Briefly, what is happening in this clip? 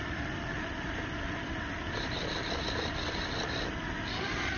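A steady mechanical running noise with no clear pitch, vehicle-like.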